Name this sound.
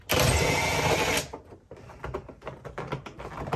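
cordless driver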